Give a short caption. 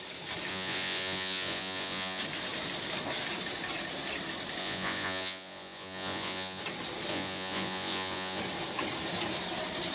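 Chicken karahi curries sizzling and bubbling hard in several steel karahi pans over high gas flames, a steady hiss. The cook's metal ladle and tongs scrape and clink against the pans now and then.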